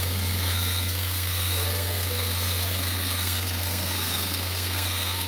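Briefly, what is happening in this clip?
Automatic syringe assembly machine running continuously, a steady low hum with a constant hiss of machinery over it.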